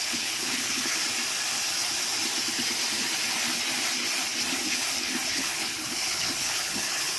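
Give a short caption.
Tap water running steadily through basmati rice in a stainless-steel mesh strainer and splashing into a stainless-steel sink as the rice is rinsed.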